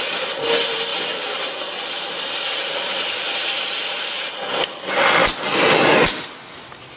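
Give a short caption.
Oxy-acetylene cutting torch cutting through a seized steel bearing. A few sharp cracks.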